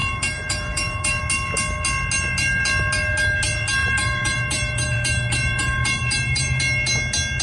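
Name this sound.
crossing bell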